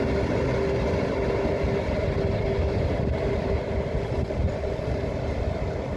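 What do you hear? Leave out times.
Class 181 electric locomotive running light past, with a steady hum and its wheels clicking over the track.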